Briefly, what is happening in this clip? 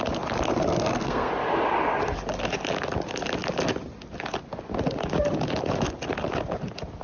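Wrapping paper crinkling and rustling as a present is wrapped by hand.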